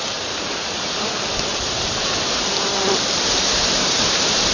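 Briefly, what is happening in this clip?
Insects stridulating.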